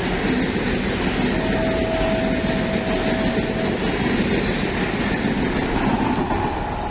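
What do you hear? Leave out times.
Electric multiple-unit passenger train coaches rushing past at speed, with a dense rumble and clatter of wheels on the rails.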